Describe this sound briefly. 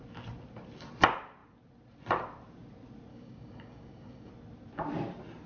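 Cleaver chopping an onion on a bamboo cutting board.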